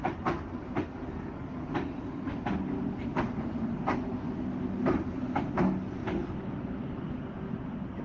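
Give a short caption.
An old electric multiple unit (EMU) local train rolls past along the platform with a steady rumble.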